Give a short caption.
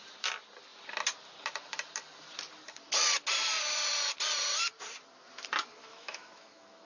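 Hand work with a steel machine vise and wooden blocks.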